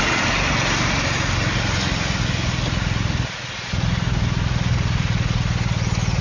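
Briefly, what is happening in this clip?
Motor vehicle engines running and passing on a street, over a steady low rumble.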